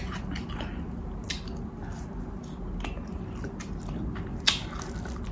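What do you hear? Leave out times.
A person chewing and eating beef steak close to the microphone, with many small wet mouth clicks and a few sharper clicks, over a steady low hum.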